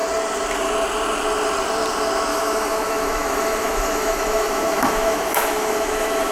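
Two sharp clicks, about four and a half and five seconds in, as cable plugs are pushed into the colour-coded rear ports of a Tecar Back S diathermy unit, over a steady electrical hum of several fixed tones.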